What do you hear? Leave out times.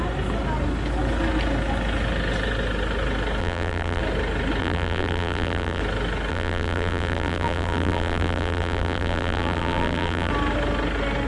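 A motor vehicle engine idling steadily.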